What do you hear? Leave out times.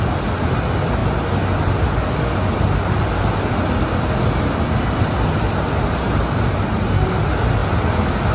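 Artificial waterfall cascading over rock into a pool.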